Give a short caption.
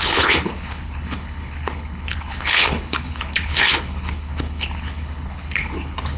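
Biting into and chewing watermelon flesh close to the rind: short wet crunches at irregular intervals, a few louder ones, over a steady low hum.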